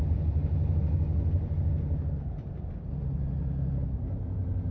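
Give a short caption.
Alexander Dennis Enviro400 double-decker bus's diesel engine heard from inside the moving bus: a loud, steady low drone with the exhaust blown.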